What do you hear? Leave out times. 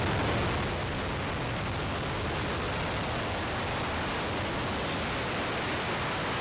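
RS-25 liquid-hydrogen/liquid-oxygen rocket engine, a former space shuttle main engine, firing at full thrust on a test stand: a steady, loud rushing noise across all pitches.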